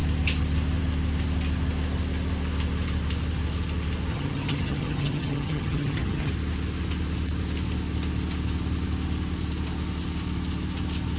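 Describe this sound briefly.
A steady low engine drone, like a motor idling, with no change in pitch.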